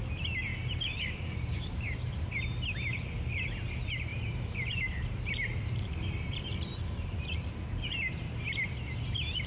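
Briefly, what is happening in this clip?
A dense chorus of many small birds chirping in quick, short calls over a steady low hum.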